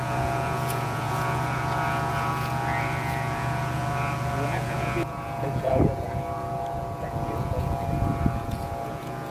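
Steady drone of several held pitches at once, the sound of bamboo kite flutes on kites flying in strong wind, with wind noise on top. There is a brief knock about five and a half seconds in.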